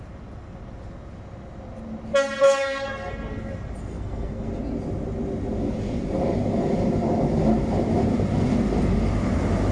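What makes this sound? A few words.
diesel train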